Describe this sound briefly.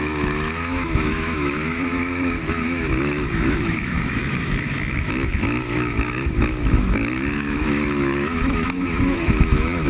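450-class racing quad's engine revving hard, its pitch climbing and dropping again and again through the throttle and gear changes, heard up close from the rider's helmet camera over steady wind and track noise.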